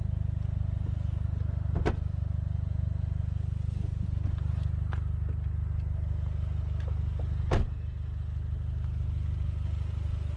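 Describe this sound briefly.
Alfa Romeo 159 TBi's 1.8-litre turbocharged four-cylinder engine, fitted with a full custom exhaust, idling steadily. A few sharp clicks and knocks sound over it.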